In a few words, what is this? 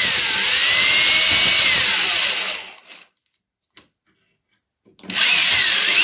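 electric drill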